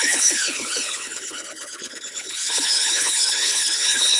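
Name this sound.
electric planer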